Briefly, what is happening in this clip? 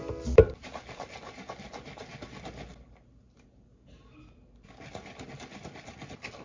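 Milk being shaken hard in a plastic shaker cup.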